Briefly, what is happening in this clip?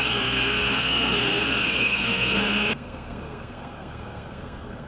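Sewer repair machinery: a low engine rumble.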